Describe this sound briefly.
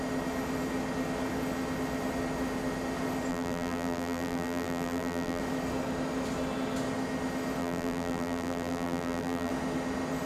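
Kim Union UM-3DL three-die thread rolling machine running: a steady mechanical hum with a constant low tone, with a few faint clicks and taps.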